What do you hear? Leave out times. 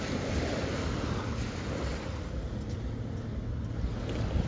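Small waves washing up on a sandy shore, with wind buffeting the microphone.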